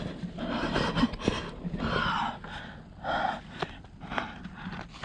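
A rock climber breathing hard close to the microphone, in a run of audible breaths in and out, with a few short scuffs and taps of hands and shoes on granite.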